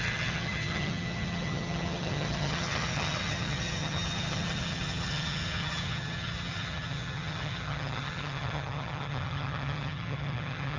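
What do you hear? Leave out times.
Boeing 747 jet engines running, a deep rumble under a steady high-pitched fan whine.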